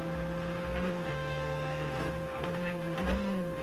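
Engine of a Skoda Fabia R5 rally car heard from inside the cabin, running hard through a tight corner with small steps in pitch as it shifts and a thin high whine over it.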